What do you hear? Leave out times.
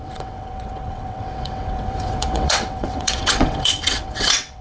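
AR-15 action being worked by hand: metallic clicks of the trigger, hammer and safety selector as the trigger is dry-fired and checked after fitting an adjustable grip screw that takes out trigger creep.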